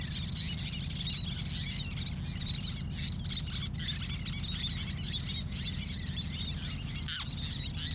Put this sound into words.
Soundscapes > Nature
A Migratory Bird nesting site on the beach at Perdido Pass on the Alabama Gulf Coast. Nearby boat traffic, car traffic, waves and wind.